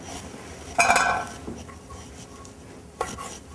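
Knife cutting linguiça sausage links apart on a wooden cutting board: light scraping, with a sharp knock that rings briefly about a second in and a smaller click near the end.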